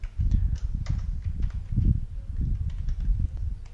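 Typing on a computer keyboard: irregular keystroke clicks with dull thumps from the keys bottoming out.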